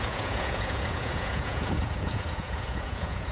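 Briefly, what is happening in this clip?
Diesel engine of a Scania R tractor unit idling steadily.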